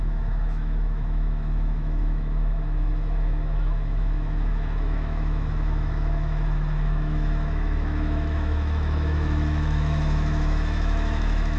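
Engine of a tow-behind 4000 PSI sewer jetter running steadily while it pumps water to the hose, with a slight change in pitch about eight seconds in.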